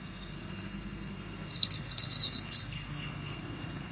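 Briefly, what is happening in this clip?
High, chattering bird calls in three short bursts.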